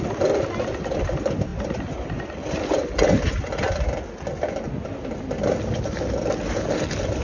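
Bicycle being ridden, with a fast, even mechanical ticking and rattling.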